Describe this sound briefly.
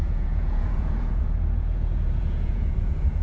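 Car engine running with road and tyre rumble, heard from inside the cabin while driving.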